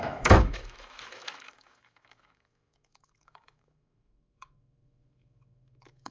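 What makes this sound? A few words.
thud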